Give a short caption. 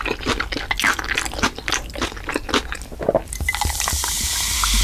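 Close-miked crunching and chewing of crispy fried food, crisp bites coming in quick irregular clusters.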